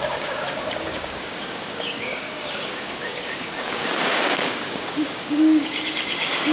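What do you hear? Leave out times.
Owl hooting.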